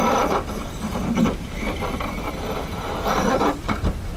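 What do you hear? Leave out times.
Radio-controlled rock crawler's electric motor and gears whirring in bursts as it drives up a dirt slope.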